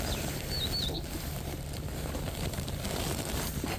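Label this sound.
bird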